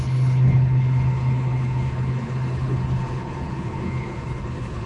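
Hotel lift car in motion: a steady low hum with a faint high whine over it, the hum easing off about three seconds in.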